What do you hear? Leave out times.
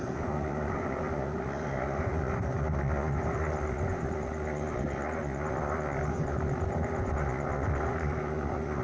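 Kitfox IV floatplane's propeller engine running with a steady drone as the plane taxis across the water.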